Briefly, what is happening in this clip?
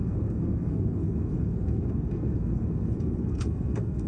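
Steady, loud rumble inside the cabin of a SWISS Airbus A340-300, the drone of its four CFM56 engines and the airflow.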